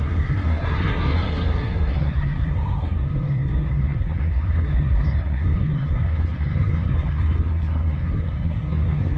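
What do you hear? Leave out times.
BMW 530d's straight-six turbodiesel engine working hard on a fast lap, heard from inside the cabin over road and wind noise. Its note holds steady for stretches and shifts in pitch several times.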